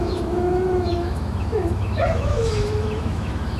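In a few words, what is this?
animal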